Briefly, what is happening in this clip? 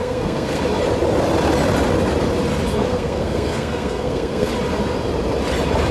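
Freight cars of a mixed train (tank cars, covered hoppers and boxcars) rolling past close by: a continuous rumble and clatter of steel wheels over the rail joints, with a steady whine held underneath.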